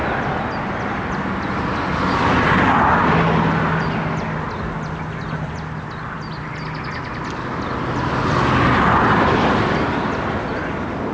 Leipziger Str., Lutherstadt Wittenberg, Deutschland - Leipziger Str., 06888 Lutherstadt Wittenberg 220510-105245
Sachsen-Anhalt, Deutschland, 10 May 2022, 10:50